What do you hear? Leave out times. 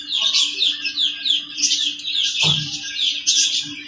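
Ducklings peeping nonstop, many quick high falling peeps overlapping.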